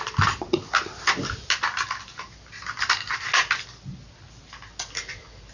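Light clicks, taps and rustles of a toy gun being handled, most likely reloaded between shots, with the sharpest click about three and a half seconds in.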